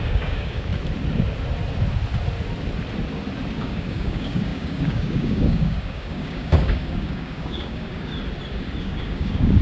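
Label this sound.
wind noise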